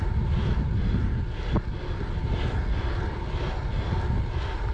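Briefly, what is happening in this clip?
Wind rushing over the camera microphone of a time-trial bicycle ridden on asphalt, mixed with tyre noise on the road, with a faint steady whine underneath.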